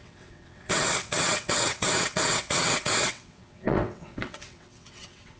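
A trigger spray bottle of degreaser squirting seven times in quick succession, about three squirts a second. A single sharp knock follows, then a few faint clicks.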